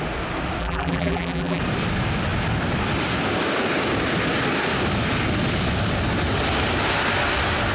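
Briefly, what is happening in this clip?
Boeing 787-9 airliner's twin turbofan engines running loud as it rolls along the runway.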